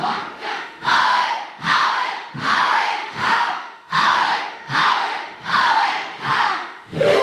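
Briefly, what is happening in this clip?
Children's kapa haka group chanting a haka in unison.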